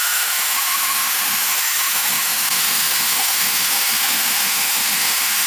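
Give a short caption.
Horizontal band sawmill running, its blade sawing lengthwise through a large squared timber: a steady high hiss over the machine's running.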